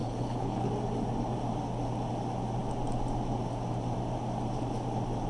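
Steady background hum and hiss of room or recording noise, with a brief louder patch about two and a half seconds in.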